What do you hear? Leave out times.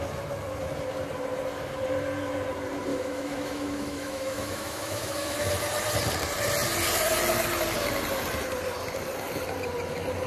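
Tri-ang Blue Pullman model train running round its track.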